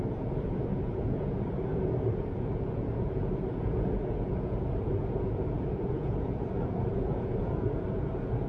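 Steady low rumble of an intercity electric train running, heard inside the passenger car.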